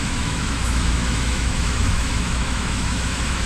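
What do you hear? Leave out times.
Cabin noise of a Solaris city bus driving in heavy rain: engine running and tyres hissing on the wet road, with rain on the bus.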